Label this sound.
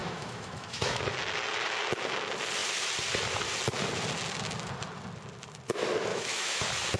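fireworks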